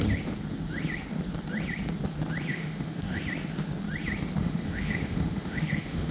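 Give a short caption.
Microwave oven on fire.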